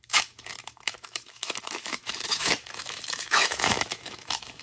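Foil trading-card booster pack being torn open and its wrapper peeled apart by hand: a dense run of crinkling, crackling foil, loudest about half a second in and again near the end.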